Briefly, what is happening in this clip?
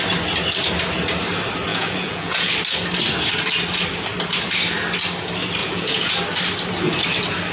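Kittens playing on a tiled floor: scattered light taps and clicks, over a steady low hum.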